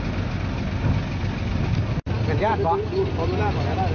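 Steady low rumble of a running vehicle engine under a wash of outdoor noise, broken by a brief dropout just after two seconds; a person starts talking over it about two and a half seconds in.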